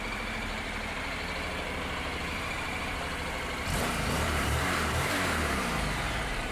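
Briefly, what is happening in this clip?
2013 Honda NC700XD's parallel-twin engine idling steadily.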